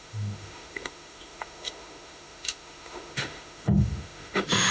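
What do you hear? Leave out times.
Cordless drill running in three short bursts, its motor whine wavering in pitch as the trigger is worked. It is pressing a blunt-ended screw that makes a hole but does not bite.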